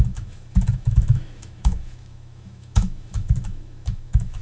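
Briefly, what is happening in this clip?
Typing on a computer keyboard: irregular bursts of keystrokes with short pauses, a few keys struck harder than the rest.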